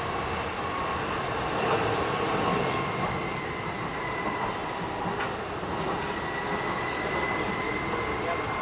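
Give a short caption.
Interior running noise of a Docklands Light Railway B07 stock train at speed.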